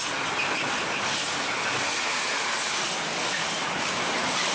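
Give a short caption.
Intermodal container freight train's wagons running past at speed, wheels clattering steadily over the rails with a faint high wheel squeal.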